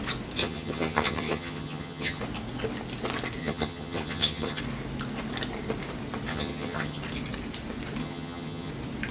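Chewing and biting corn on the cob, with many small wet clicks and crunches scattered throughout.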